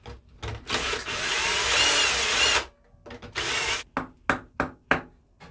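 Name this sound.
power drill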